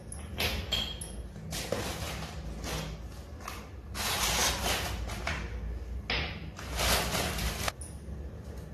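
Dry rustling in several separate bursts of about a second each, from a small plastic packet being handled.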